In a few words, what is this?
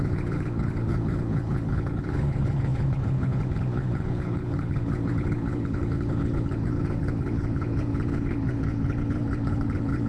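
snowmobile engine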